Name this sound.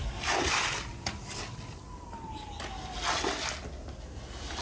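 squeegee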